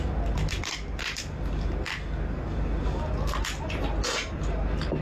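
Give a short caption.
A raw swimming crab's shell cracking and snapping as it is pried apart by hand and bitten.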